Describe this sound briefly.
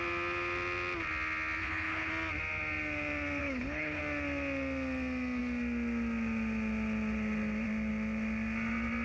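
Motorcycle engine at speed on a racetrack, heard from the bike itself. The note dips early.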